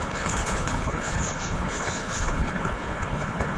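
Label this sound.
food handling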